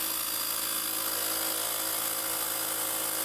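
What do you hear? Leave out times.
Small 12-volt 300 psi piston air compressor running steadily while inflating a balloon.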